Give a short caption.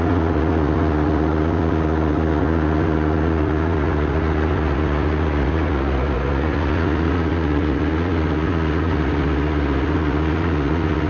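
Paramotor engine and propeller running steadily under power in flight.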